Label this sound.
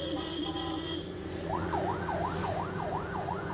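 ambulance siren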